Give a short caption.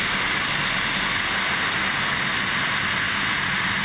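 Steady rush of wind over a wing-mounted camera on a Super Decathlon aerobatic plane in a sideslip on approach to landing, with the low drone of its engine underneath. The sound stays even throughout, with no distinct touchdown bump.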